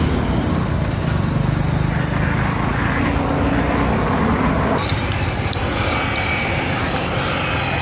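Road traffic, cars and motorbikes passing on a busy street, as a steady low rumble. About four and a half seconds in, the sound changes abruptly and a few light clicks come through over it.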